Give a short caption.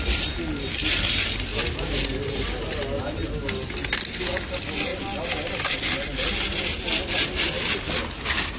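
Background voices and market bustle, with frequent short clicks and rustles of handling.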